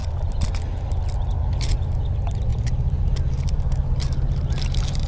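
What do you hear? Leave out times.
Pliers and a jerkbait's treble hooks clicking as the lure is worked loose from a striped bass's mouth.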